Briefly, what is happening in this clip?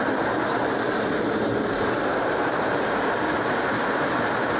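F-15 Eagle's jet engines and rushing air heard from inside the cockpit.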